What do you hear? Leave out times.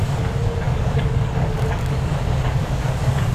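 Western Maryland 1309, a 2-6-6-2 articulated steam locomotive, working hard at the head of a freight train: a steady deep rumble with no let-up.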